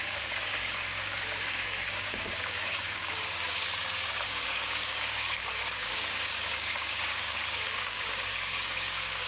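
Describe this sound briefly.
Two whole snappers frying in a wide pan of vegetable oil.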